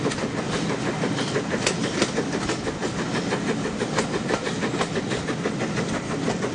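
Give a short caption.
Steam-hauled passenger train running steadily, heard from an open carriage window: a continuous rumble of carriage wheels on the track, with frequent sharp clicks and clatter over the rail joints.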